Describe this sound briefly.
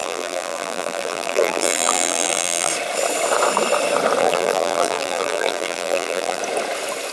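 Scuba diver breathing through a regulator, heard underwater.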